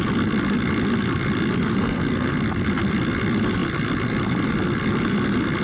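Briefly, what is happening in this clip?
Wind rushing over the microphone of a bicycle-mounted camera on a fast descent, with steady road rumble and scattered knocks and rattles as a stiff frame passes the vibration of a rough road surface into the mount.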